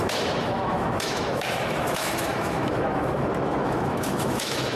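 Rattan swords striking shields and armour in SCA armoured combat: a handful of sharp, separate cracks, four in the first two and a half seconds and one more near the end.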